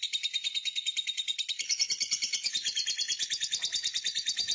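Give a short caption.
Lovebird chattering in one long, fast, unbroken run of high chirps, steady in loudness throughout.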